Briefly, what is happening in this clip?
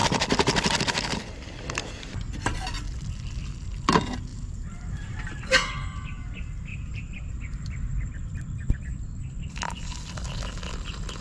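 Instant coffee being made in a stainless steel mug. Powder is shaken in from a sachet, there is a sharp metal clink.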